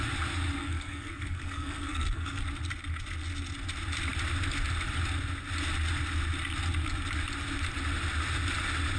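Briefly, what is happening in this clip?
Wind buffeting a GoPro's microphone on a moving mountain bike, over the steady crunch and rattle of the bike rolling down a loose rocky scree path, with scattered sharp knocks from the rocks.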